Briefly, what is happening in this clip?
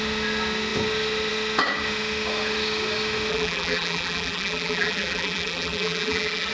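Cevenini ET8 four-shaft log slitter running, a machine that cuts long rolls into narrow ones: a steady machine hum with two held tones.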